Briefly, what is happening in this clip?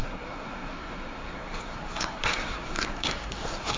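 A tarot deck being shuffled by hand: irregular soft clicks and riffles of cards.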